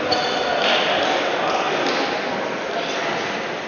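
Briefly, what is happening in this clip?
Echoing sports-hall ambience: indistinct voices from around the hall with occasional dull thuds of bodies on the mats.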